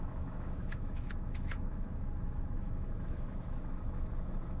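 Fiat Panda 4x4's engine running at low revs, a steady low rumble heard from inside the cabin, with a few sharp clicks about a second in and again near the end.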